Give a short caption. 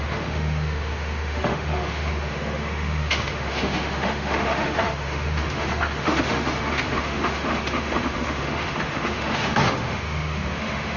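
Yanmar ViO50 mini excavator's diesel engine running as the machine tracks, slews and works its boom, the engine note stepping up and down as the hydraulics take load. Knocks and rattles run through it.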